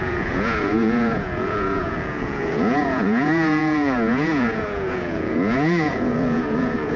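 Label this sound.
dirt bike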